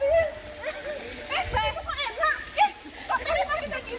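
Several women's voices talking and calling out over one another, with water splashing in a swimming pool in the background.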